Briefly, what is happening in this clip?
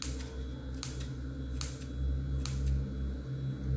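Scissors snipping small cuts into the edge of a marshmallow.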